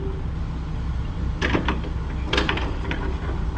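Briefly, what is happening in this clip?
A diesel engine running steadily at idle, with repeated sharp metallic clicks and clanks on top.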